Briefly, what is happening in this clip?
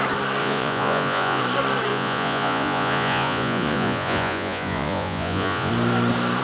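Engine of a portable fire pump running hard and steady while it drives water through the attack hoses.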